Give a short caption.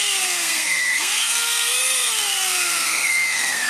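Makita UC4020A corded electric chainsaw with a 40 cm bar cutting through a thick log, the motor's pitch sagging as the chain bites into the wood and climbing again as the load eases.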